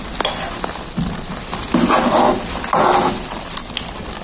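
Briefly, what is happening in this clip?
A metal spoon stirring and scooping through stewed vegetables in a frying pan, with scrapes and light clinks against the pan in short, scattered bursts.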